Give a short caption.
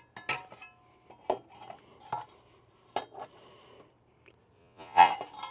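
The metal lower-door plate of a Komodo Kamado grill is slid and fitted back into its opening past the sliders.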